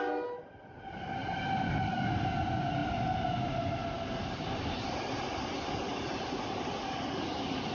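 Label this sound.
freight train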